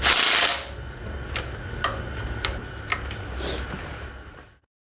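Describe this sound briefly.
Quarter-inch drive ratchet clicking in short bursts as it snugs the thermostat housing bolts on a Subaru EJ engine's water pump, with a few single clicks between.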